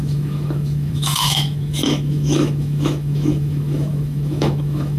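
A crisp green apple slice bitten with a loud crunch about one and a half seconds in, a second sharp crunch half a second later, then chewed with steady crunching about twice a second. A low steady hum runs underneath.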